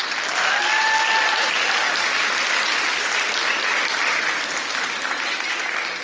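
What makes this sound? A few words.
applause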